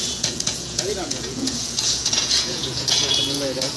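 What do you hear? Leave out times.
Paratha frying in oil on a flat iron tawa, sizzling steadily, with a metal spatula scraping and tapping on the griddle in many short clicks as it presses the bread.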